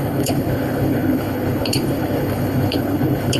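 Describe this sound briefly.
Computer mouse button clicking.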